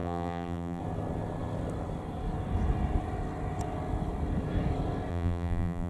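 Single propeller engine of a high-wing microlight aircraft droning steadily in flight, growing louder about halfway through as it passes close.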